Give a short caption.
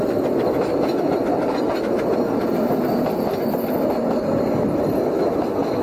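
Vale of Rheidol Railway narrow-gauge steam locomotive, a 2-6-2 tank engine, pulling away.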